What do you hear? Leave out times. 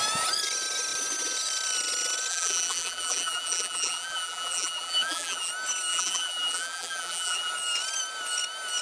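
Dremel rotary tool cutting a speaker hole in a fiberglass boat panel: a high whine that wavers and dips in pitch as the bit bites, with a shop vac running alongside.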